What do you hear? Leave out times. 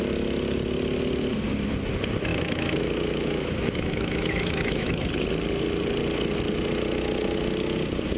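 Go-kart engine heard from on board the kart, running hard on track. Its pitch climbs and falls with the throttle.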